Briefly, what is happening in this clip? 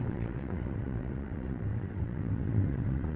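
Keio Line commuter train running, heard from the front of the train: a loud, steady rumble of wheels on rail and running gear.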